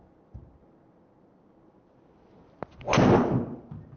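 A driver striking a golf ball off a tee: one sharp, loud crack about three seconds in that rings out briefly in the small hitting bay, preceded by a faint tick.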